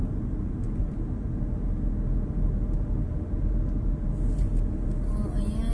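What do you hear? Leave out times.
A car being driven at steady speed, heard from inside the cabin: a low, steady rumble of road and engine noise with a faint steady hum.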